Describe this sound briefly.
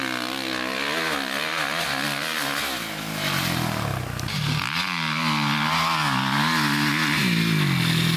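Suzuki RM-Z450 motocross bike's single-cylinder four-stroke engine revving hard and backing off again and again as it is ridden, its pitch rising and falling with the throttle over several passes.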